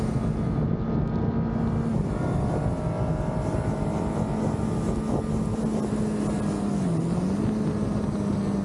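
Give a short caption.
Honda CBR1000RR's inline-four engine running at a steady cruising note under way.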